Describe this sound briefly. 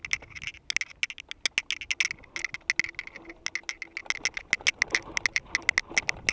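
Mountain bike rattling and clattering over a rough, rocky dirt trail.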